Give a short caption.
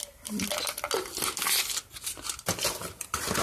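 Crinkly medicine packaging being handled and rustled: a dense run of crackles.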